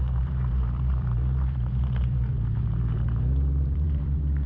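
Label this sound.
car engine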